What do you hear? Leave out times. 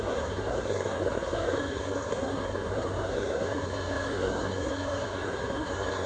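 Bell 412EP twin-turboshaft helicopter running on the ground with its rotors turning, a steady turbine whine over the rotor noise with no change in pitch.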